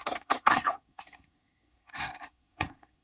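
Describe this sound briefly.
Scissors snipping through fabric.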